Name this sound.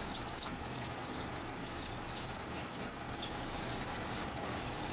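faucet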